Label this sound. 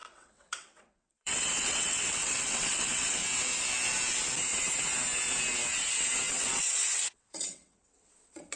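metal handling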